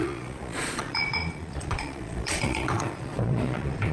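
Metal spoons clinking and scraping against small glass tumblers while honey is spooned in: several short ringing clinks, a pair about a second in and another pair about two and a half seconds in.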